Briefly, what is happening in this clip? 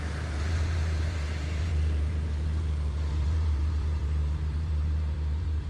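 State Railway of Thailand passenger train pulling out of the station.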